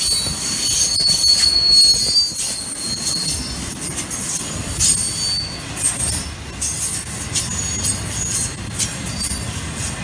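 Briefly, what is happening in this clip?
Intermodal freight train of trailers on flatcars rolling past close by, with a steady low rumble of steel wheels on rail.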